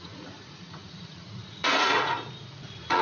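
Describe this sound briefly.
Shakkarpare frying in hot oil with a steady sizzle while a metal slotted spoon scrapes through the pan.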